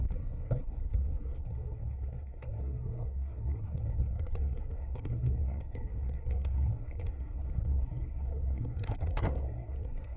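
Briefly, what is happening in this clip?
Heavy wind rumble on an action camera's microphone as a cyclocross bike is ridden over rough grass.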